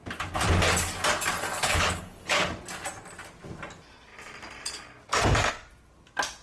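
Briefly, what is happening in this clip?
A door opening and closing, footsteps, and keys jangling.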